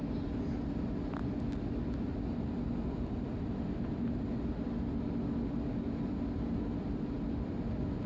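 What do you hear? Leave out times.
Electric suburban train running at speed, heard from inside the carriage: a steady rumble with a low hum.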